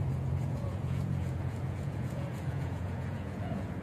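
A steady, low engine rumble, like a motor vehicle running nearby, easing off somewhat in the second half, with faint voices in the background.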